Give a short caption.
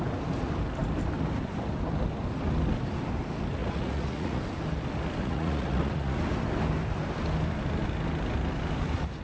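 A boat under way: its engine runs with a steady low hum under rushing water and wind buffeting the microphone.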